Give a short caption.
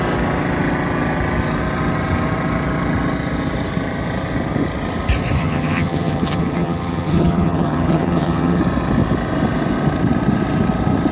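Gasoline engine running steadily.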